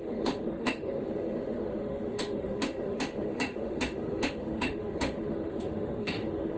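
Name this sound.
hammer and anvil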